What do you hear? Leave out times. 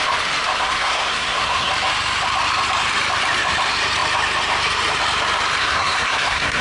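Several battery-powered Plarail toy trains running on plastic track: a steady whir of small motors and wheels.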